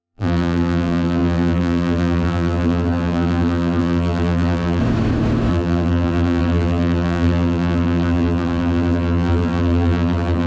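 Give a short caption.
Jet ski engine running at steady high revs under way, over a constant rush of water and wind noise.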